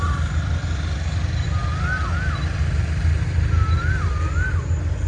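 Low, steady rumble of an approaching Hitachi diesel-electric locomotive running in the distance as its train comes into the station. A bird calls several times over it with short rising-and-falling chirps.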